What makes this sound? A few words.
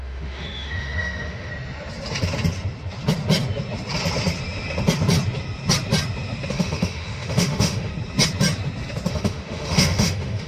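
train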